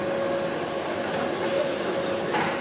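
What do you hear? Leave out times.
Automatic flange welding machine arc-welding the fillet joint of a slip-on flange on a ductile iron pipe: a steady, noisy welding arc with a constant hum under it.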